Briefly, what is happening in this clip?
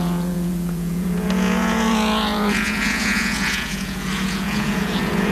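Touring race car engines running at speed through a corner, the engine pitch rising and falling.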